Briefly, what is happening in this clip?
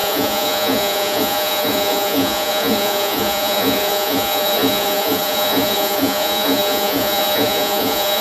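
3D printer running a print job: several steady whining tones over a fast, even pulsing chatter from its moving axes.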